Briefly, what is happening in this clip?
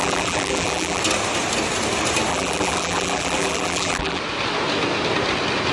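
Heavy rain falling steadily on foliage, with a few sharper drips standing out here and there.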